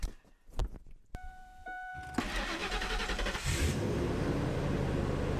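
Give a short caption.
Pickup tail light assembly being pushed and snapped back into its mounting: a run of sharp plastic clicks and knocks.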